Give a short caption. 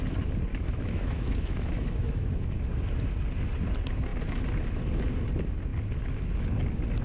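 Wind buffeting the camera microphone of a mountain bike riding fast downhill, with the tyres rolling over a dirt trail and light rattles and clicks as the bike goes over bumps.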